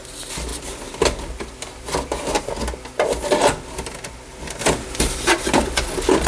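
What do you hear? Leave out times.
Irregular plastic clicks and knocks as the snap-clipped top casing of a Sylvania SV2000 VCR/DVD combo is pried at to release it.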